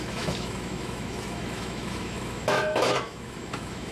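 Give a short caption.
Aluminum steam-canner dome lid clanking against the metal stovetop as it is lifted off and set down.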